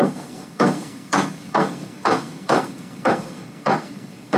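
Chalk striking and tapping on a chalkboard as figures are written, about ten sharp taps at roughly two a second.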